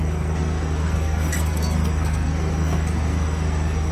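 Schnauzer puppies playing tug with a larger dog: faint scuffling and a single sharp click about one and a half seconds in, over a steady low hum.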